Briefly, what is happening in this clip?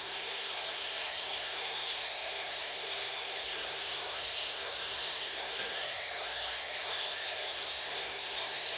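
Corded electric dog clippers running steadily as they shave the fur on a small dog's leg and chest.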